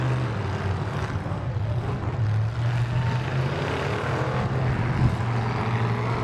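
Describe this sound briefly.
Demolition derby trucks' engines running and revving, their pitch rising and falling.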